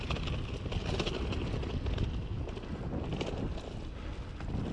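Mountain bike rolling fast over a bumpy dirt trail: tyres on loose dirt, with frequent small rattles and clicks from the bike over the bumps, under a steady low rumble of wind on the microphone.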